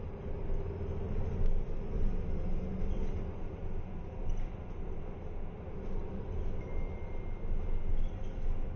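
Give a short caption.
MAN A22 single-deck city bus under way.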